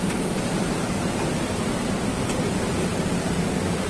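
A steady, loud rushing hiss, even and unbroken, with no distinct knocks or events in it.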